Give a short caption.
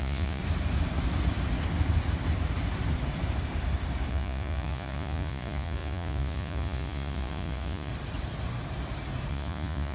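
A long string of enclosed autorack freight cars rolling steadily past: a continuous low rumble of steel wheels on the rails.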